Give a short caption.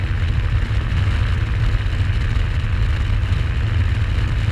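Flex-wing microlight trike in cruise flight: its engine and propeller run at a steady drone, under a heavy low rumble of wind on the microphone in the open cockpit.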